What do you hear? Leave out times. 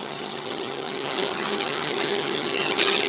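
Ocean surf washing on a beach, with some wind.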